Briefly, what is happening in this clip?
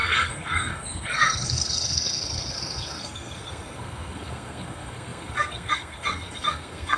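Birds calling: runs of four to seven short, evenly spaced calls.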